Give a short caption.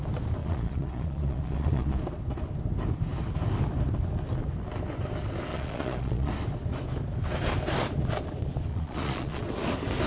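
Wind buffeting the microphone during a fast run down a ski slope.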